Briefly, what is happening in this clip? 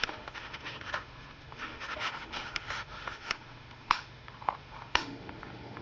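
Handling noises as a small butane torch is picked up and readied: rustling and clicks.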